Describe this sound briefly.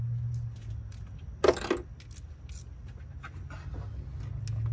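Scattered metallic clinks and knocks of hand tools and parts being handled during engine-bay work, over a steady low hum.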